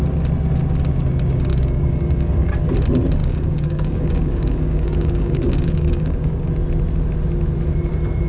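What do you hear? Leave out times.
Inside the cabin of a Mitsubishi Fuso Aero Ace diesel highway coach on the move: a steady low drone of engine and tyre noise, with the engine's note rising and falling.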